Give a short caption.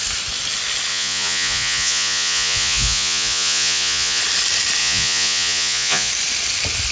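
Pork chops sizzling on the grate of a portable gas grill: a steady frying hiss that is strongest early on and fades slowly.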